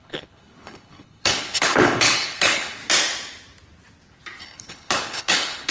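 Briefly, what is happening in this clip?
A hammer pounding the steel core of a small transformer clamped in a bench vise, knocking the steel loose to free the copper coils.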